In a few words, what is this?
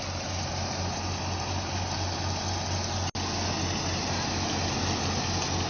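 farm machinery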